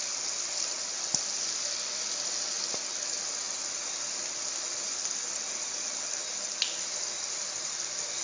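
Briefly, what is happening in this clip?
Garlic cloves and mustard seeds frying in hot oil in a kadai: a steady sizzle, with scattered sharp pops as the mustard seeds splutter.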